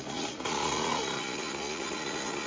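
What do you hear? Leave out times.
Racing motorcycle engine making a dyno pull.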